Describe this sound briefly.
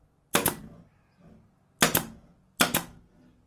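Air-powered pin nailer firing six pins into plywood.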